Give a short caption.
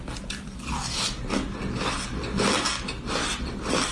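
Frozen ice being bitten and crunched in the mouth close to the microphone: a dense, irregular crackling of many small cracks.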